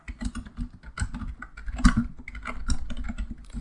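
Computer keyboard typing: a quick, irregular run of keystrokes as a line of text is entered.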